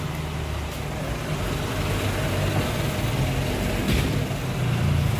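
Steady low rumble of a motor vehicle engine running, with a single sharp knock about four seconds in.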